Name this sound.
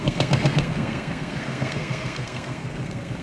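boat engine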